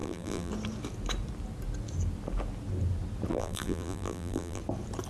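A person chewing food close to the microphone with mouth closed: soft, scattered wet mouth clicks and smacks.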